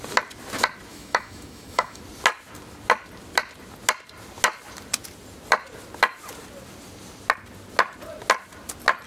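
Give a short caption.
Hatchet chopping into an upright hazel log, hewing it flat into a ski.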